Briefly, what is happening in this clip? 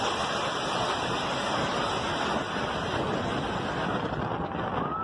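Steady, dense rushing of strong wind buffeting the microphone as the camera drives into a thick cloud of blown dust.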